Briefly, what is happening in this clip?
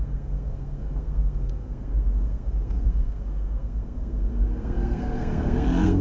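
Steady low road and engine rumble inside a moving car.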